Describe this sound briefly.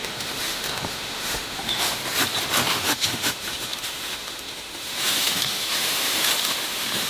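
Leaves and branches rustling with scattered light clicks and knocks from climbing gear while a tree stand is hung.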